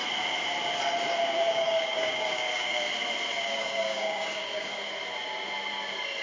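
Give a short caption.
JR West 321 series electric train pulling into the station and braking to a stop. The wheels run on the rails with a steady high squeal, and the whine of its traction motors slides down in pitch as it slows.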